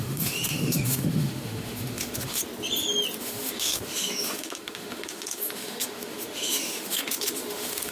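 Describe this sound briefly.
Bricklaying with a steel trowel: a steady run of sharp clicks, knocks and scrapes as mortar is spread and bricks are set and tapped into place.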